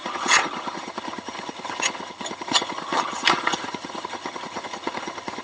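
Carving knife slicing small shavings from a wooden paddle to pare off saw marks: a few short, sharp snicks, the loudest about half a second in, with faint scraping between cuts.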